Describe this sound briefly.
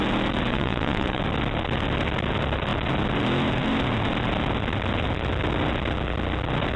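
Kawasaki Brute Force 750 ATV's V-twin engine with a Muzzy aftermarket exhaust running under way, its note rising and falling with the throttle over a constant rush of noise.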